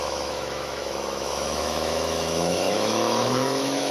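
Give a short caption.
Dodge Ram pickup's engine under full load pulling a weight-transfer sled.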